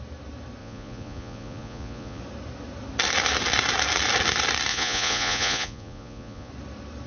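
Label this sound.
welder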